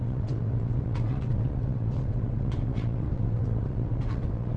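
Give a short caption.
Steady low hum inside a stationary Taiwan High Speed Rail passenger car, from its air conditioning and onboard equipment.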